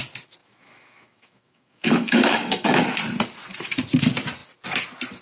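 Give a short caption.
A dog scrambling and pouncing after a laser dot on a vinyl floor.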